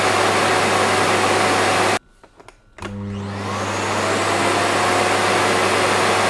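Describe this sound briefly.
Vacuum cleaner motor running with a steady rushing noise and a low hum.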